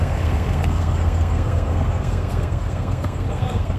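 Outdoor ambience: a steady low rumble with faint background voices of people around.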